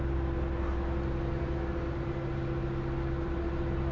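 Engines of the open car ferry Osia Methodia running steadily underway: a constant low drone with a steady hum over it.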